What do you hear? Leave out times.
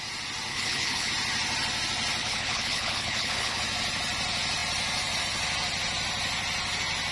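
Band sawmill running steadily, a continuous machine noise from its motor and blade.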